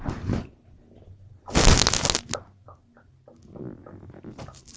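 A loud rustling scuffle lasting under a second, about two seconds in, then faint scattered taps and rustles of small plastic pony toys being handled on a bedspread.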